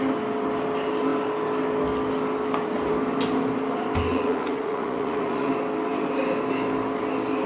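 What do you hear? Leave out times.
A steady, even machine hum with a few faint clicks.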